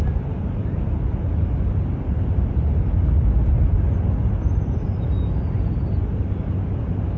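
Wind buffeting the microphone: a low, gusty rumble that swells about three to four seconds in.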